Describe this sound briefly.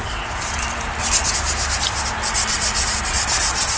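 Scotch-Brite abrasive pad scrubbing a chrome golf iron head, a faint steady scouring noise as it takes off surface rust.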